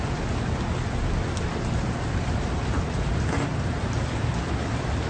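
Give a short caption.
Colored pencil scratching steadily across kraft paper while shading.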